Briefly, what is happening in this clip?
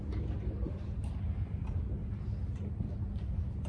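Concert hall in a pause between pieces: a faint steady hum of the hall, with a few scattered small clicks and rustles from the seated orchestra and audience.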